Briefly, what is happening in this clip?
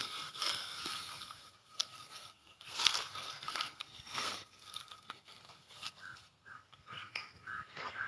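Irregular crunching and rustling of grass as it is cut by hand and stepped through, with scattered clicks.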